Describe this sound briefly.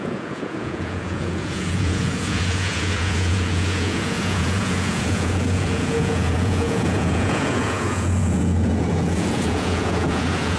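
Jenbacher diesel railcar approaching and passing close by: a steady low engine drone under the rush of wheels on rail.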